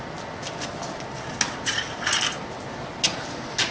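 A few small clicks and knocks and a short scraping rub as things are handled on a wooden workbench, starting about one and a half seconds in, with a last click near the end.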